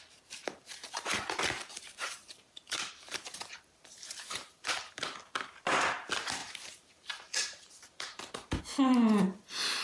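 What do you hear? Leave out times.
A deck of angel guidance cards being shuffled and handled.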